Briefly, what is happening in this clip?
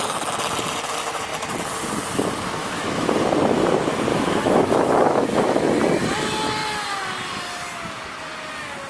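Fei Lun FT011 RC racing boat's brushless motor whining at full throttle on a 4S (four-cell) battery as the boat speeds off.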